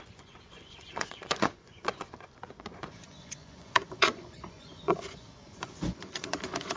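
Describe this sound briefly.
Scattered clicks, taps and plastic knocks of hand reassembly on a Honda Elite 50 scooter: the battery strap and plastic body panels being fitted back by hand. A few sharper clicks stand out among the softer handling noise.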